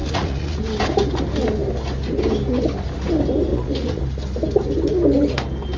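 Beauty Homer pigeons cooing, a run of repeated wavering coos starting about half a second in, over a steady low hum with a few sharp clicks.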